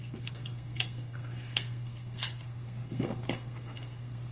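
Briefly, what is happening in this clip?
Scattered light taps, clicks and soft rustles of torn paper being pressed down and worked with a glue brush, over a steady low hum.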